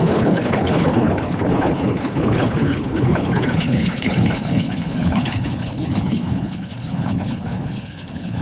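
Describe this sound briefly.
Tractor engine running steadily with a John Deere small square baler working hay behind it.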